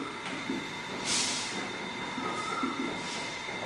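Marker pen writing on a whiteboard: a run of short scratching strokes, with a brief squeak near the start and again past the middle.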